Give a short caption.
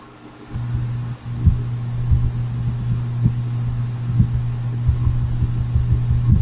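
A steady low hum with irregular soft low thumps through it.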